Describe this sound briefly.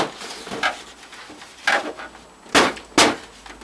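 Plastic back casing of a CRT television being handled and refitted: a series of sharp knocks, clicks and clatters of plastic against plastic.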